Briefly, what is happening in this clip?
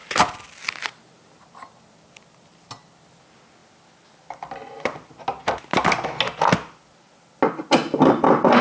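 Handling noises from assembling a 3D-printed plastic PC case frame on steel rods and aluminium corner blocks: bursts of rubbing and scraping with sharp clicks as parts are slid and pushed into place, separated by silent gaps.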